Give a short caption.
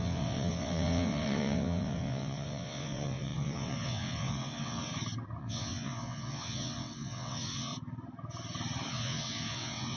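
Gravity-feed air spray gun hissing as it sprays clear coat.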